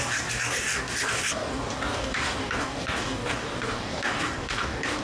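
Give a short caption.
A utensil beating and scraping against a large wooden salad bowl as the Caesar dressing is whisked.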